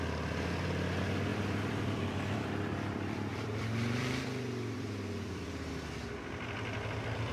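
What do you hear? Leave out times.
Vintage vehicle engines running.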